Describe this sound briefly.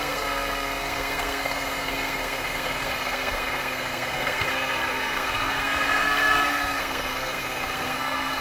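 Tuned two-stroke MBK 51 moped engine running under way.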